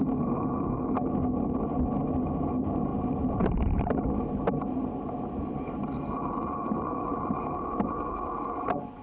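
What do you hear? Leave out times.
Small motor on a moving bicycle running steadily at speed, with road and wind noise.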